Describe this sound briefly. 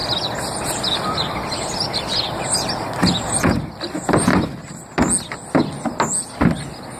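Small birds chirping and twittering throughout.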